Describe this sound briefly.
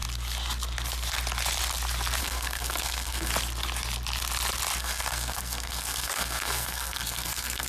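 Hands tearing open and crinkling a padded bubble mailer.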